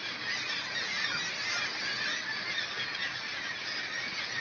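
A seabird colony on a sea cliff calling: a continuous din of many overlapping honking, squawking calls.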